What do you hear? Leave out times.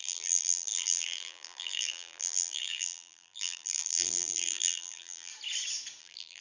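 Budgerigars chattering: a run of rapid, high-pitched chirps and squawks with short breaks.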